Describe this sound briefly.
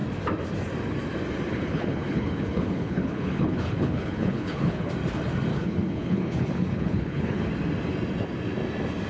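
Loaded intermodal container wagons of a freight train rolling steadily past at close range, a continuous rumble with the irregular clatter of wheels over rail joints.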